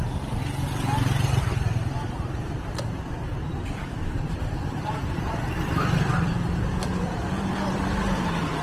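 Small motorcycle and scooter engines passing close by on a street, a steady low hum that climbs in pitch about five and a half seconds in as one accelerates past.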